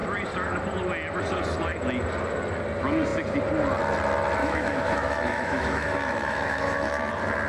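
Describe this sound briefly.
Several racing motorcycle engines running hard through a corner, their pitch rising and falling as the riders work the throttle and change gear, with the sounds of more than one bike overlapping.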